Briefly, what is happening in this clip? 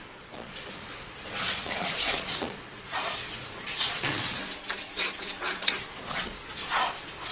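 Wooden spatula stirring thick mango purée and sugar in a pan, making soft, irregular scraping strokes.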